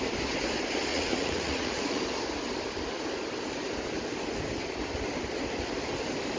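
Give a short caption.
Ocean surf breaking and washing up a sandy beach, a steady rush of noise, with wind rumbling on the microphone.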